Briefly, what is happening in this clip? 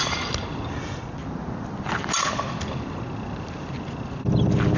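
A fastpitch softball bat hitting pitched balls.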